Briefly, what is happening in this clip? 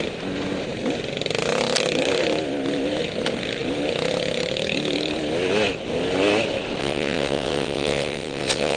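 Two-stroke KTM 200 EXC enduro dirt bike engine revving up and down constantly as the throttle is worked over rough single track, with clatter and knocks from the bike over the rutted ground.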